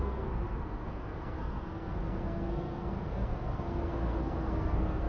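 Road traffic on the street alongside: vehicles passing with a steady engine drone and tyre rumble, growing louder near the end as a vehicle approaches.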